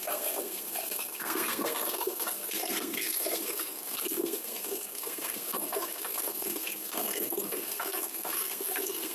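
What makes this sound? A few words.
chicken plucker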